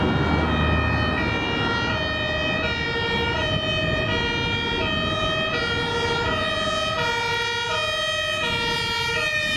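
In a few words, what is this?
siren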